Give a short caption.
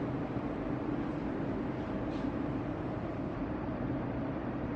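Siemens Inspiro metro train running between stations, heard from inside the car: a steady rumble of wheels on rails and traction equipment.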